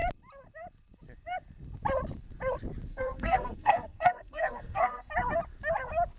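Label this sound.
beagle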